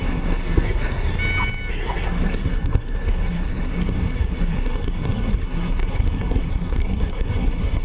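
Cessna 172's piston engine running at low power, heard from inside the cabin as the aircraft rolls along the runway after landing. A brief high-pitched squeal cuts in about a second in.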